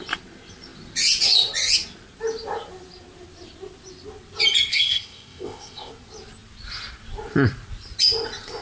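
Birds chirping in short bursts, three times, over a quiet background.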